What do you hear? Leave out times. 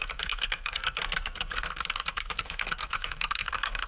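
Continuous normal-speed typing on an Archon AK87 hot-swap mechanical keyboard fitted with unlubed Everglide Red 67g linear switches with switch films and white PBT keycaps: a dense, even stream of keystroke clacks.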